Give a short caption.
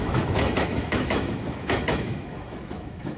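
DD200 diesel-electric locomotive passing close with a low engine rumble.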